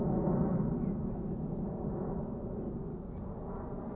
Frznce, Aérodrome Jean Baptiste Salis, aeronef, aeroplane, binaural